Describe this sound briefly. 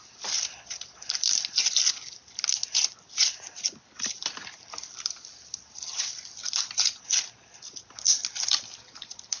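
Slime being squeezed, stretched and pressed by hand, making irregular sticky crackles, squelches and small pops.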